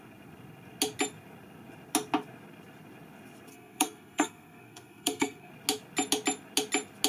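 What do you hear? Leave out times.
Front-panel push buttons of a Sunkko 787A+ spot welder being pressed to step up the weld current.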